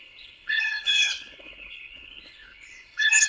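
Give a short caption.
Wild animal calls.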